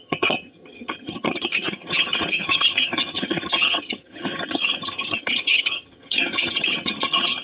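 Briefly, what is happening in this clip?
Brass dome-shaped object spun on a concrete slab under a finger, giving a fast, continuous metallic clinking and rattling.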